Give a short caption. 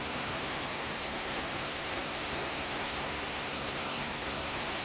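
Iguazú Falls' waterfalls crashing into the gorge: a steady, unbroken rush of falling water, heavier in hiss than in rumble.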